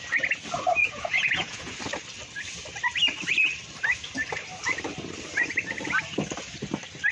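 A flock of young turkey poults peeping, with many short, high chirps overlapping one another, and a few soft knocks in between.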